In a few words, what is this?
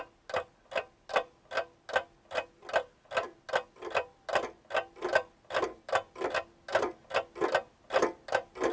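ticking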